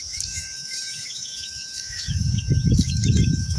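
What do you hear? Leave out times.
Outdoor ambience.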